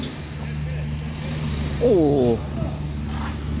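An engine running steadily at idle, a low even hum, with a short spoken sound about two seconds in.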